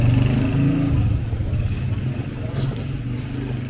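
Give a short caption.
A low, steady engine hum with faint voices of passers-by.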